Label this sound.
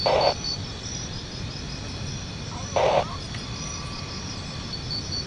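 insect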